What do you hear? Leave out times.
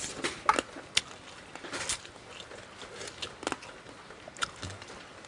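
A person chewing and biting pieces of frog stew, mostly wet mouth sounds with small irregular crunches and clicks.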